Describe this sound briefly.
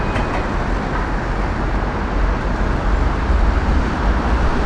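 Road traffic on a busy city street: a steady rumble of passing cars and buses.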